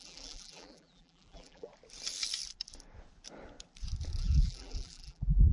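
Fly reel's click-and-pawl drag ratcheting in quick runs of clicks while a hooked trout is played, loudest about two seconds in. A low rumble comes in over the last two seconds.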